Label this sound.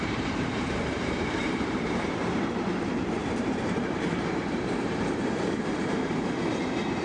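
freight train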